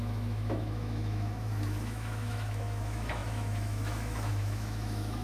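Caterpillar 320 GC excavator's four-cylinder Cat C4.4 diesel engine running steadily, with a low drone and a couple of sharp knocks, about half a second in and again past the middle.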